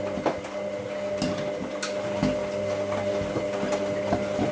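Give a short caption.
Hoover AC158 Classica 1000 washing machine running: a steady hum with irregular knocks and clicks on top, growing slightly louder.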